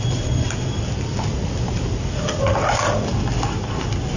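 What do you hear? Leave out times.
Hands rummaging in a cardboard box and its packing, with scattered rustles and knocks.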